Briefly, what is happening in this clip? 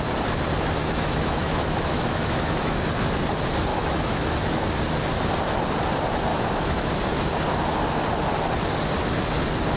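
Aviat Husky A-1C light aircraft in cruise flight: the engine and propeller run steadily, mixed with wind rushing over the microphone and a steady high whine throughout.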